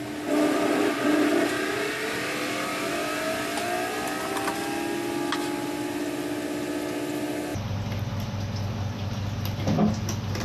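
Washing machine motor spinning up, its whine rising steadily in pitch over several seconds before giving way to a low steady hum. Near the end a sharp knock as the knife chops through the salmon steak onto the wooden cutting board.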